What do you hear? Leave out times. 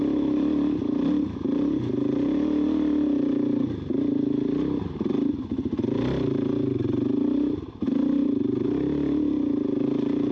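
Suzuki DR-Z400 single-cylinder four-stroke dirt-bike engine running under load on a dirt track.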